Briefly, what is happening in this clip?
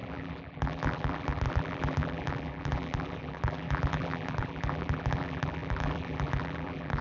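Aerial fireworks shells bursting.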